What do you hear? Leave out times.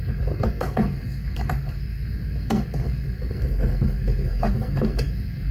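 Flathead screwdriver turning the slotted screws of a dryer outlet's cover plate by hand: scattered, irregular clicks and scrapes of the blade in the screw slots, over a steady low hum.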